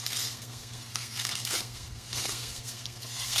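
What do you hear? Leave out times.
Plastic packaging crinkling and rustling in irregular bursts as a courier pouch is torn open and black bubble wrap is pulled off a small plastic box, over a steady low hum.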